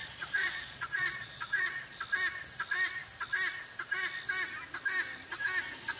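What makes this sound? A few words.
guinea fowl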